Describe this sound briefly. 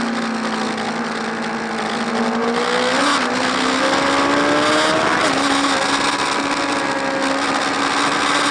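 Onboard sound of a track motorcycle's engine at high revs under speed.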